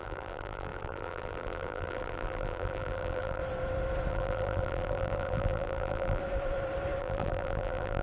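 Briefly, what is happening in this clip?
Modified electric scooter's brushless outrunner motor whining under VESC control, with a wind rumble on the microphone.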